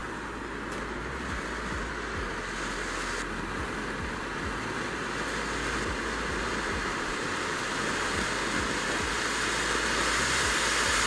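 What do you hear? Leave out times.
Weco Dominator ground fountain (a 95 g firework volcano) burning: the steady rushing hiss of its spark jet.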